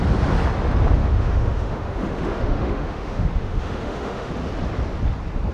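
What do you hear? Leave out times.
Strong wind buffeting the microphone over rough surf washing onto a sandy shore, the rumble of the wind steady and the wash swelling now and then.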